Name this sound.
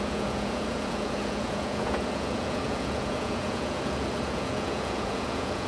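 electric fan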